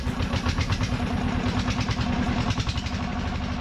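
Single-cylinder diesel engine running steadily, with a fast, even firing beat. It is one of two engines that are said to run weak and to die under load.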